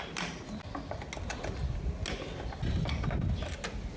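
Screwdriver undoing the screws of a motorcycle's air-box cover: irregular light clicks and scrapes of the tool working the screws, with one sharper click near the end.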